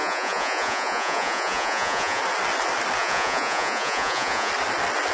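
A large crowd applauding steadily, a dense, even sound of many hands clapping.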